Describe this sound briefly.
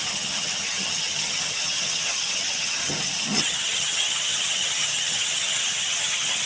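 Squid in soy sauce sizzling and simmering in a wok: a steady sizzling hiss.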